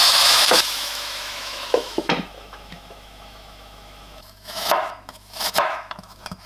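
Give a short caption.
Broccoli and champignon mushrooms sizzling in a frying pan.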